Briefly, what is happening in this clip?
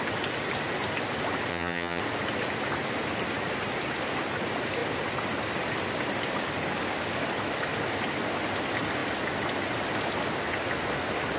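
Steady rain falling on garden plants, mixed with muddy rainwater runoff running in a small stream across the ground.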